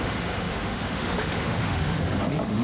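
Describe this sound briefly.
Steady low rumble of wind buffeting the microphone over background hum.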